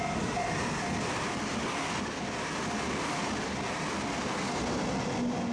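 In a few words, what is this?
freight train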